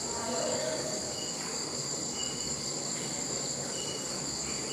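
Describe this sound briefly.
Steady high-pitched chorus of night insects.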